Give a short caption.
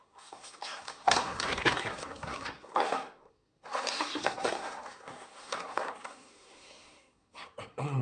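Large folded paper poster map being unfolded and flattened, the sheet rustling and crinkling in several bursts with short pauses between them.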